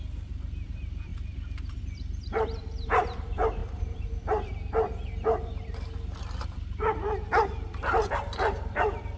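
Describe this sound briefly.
Dogs barking.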